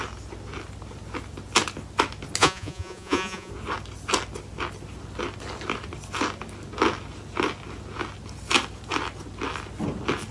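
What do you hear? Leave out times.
Close-up chewing of mouthfuls of compacted cornstarch.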